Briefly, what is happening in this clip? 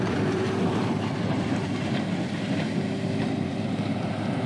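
AGCO RT120 tractor running steadily under load, driving a New Holland 570 small square baler through its PTO as the baler picks up and bales wheat straw; the engine and baler machinery run together without a break.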